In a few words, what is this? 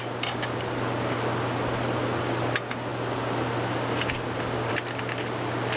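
fan noise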